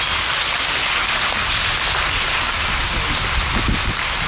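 Steady heavy rain falling, with a low rumble underneath and a few dull thumps about four seconds in.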